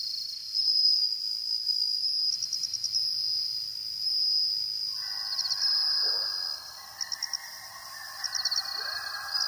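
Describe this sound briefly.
Insects chirping in high-pitched, rapidly pulsed trills that repeat in bursts.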